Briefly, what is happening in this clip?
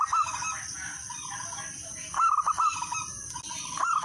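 Zebra dove (perkutut) cooing.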